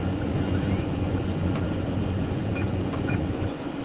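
A low, steady hum with a few faint, short high beeps and ticks over it.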